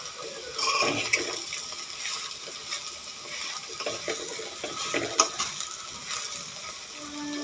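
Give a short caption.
Steel spatula stirring and scraping okra pieces in a metal kadai, with clatters and sharp knocks against the pan over a faint frying sizzle.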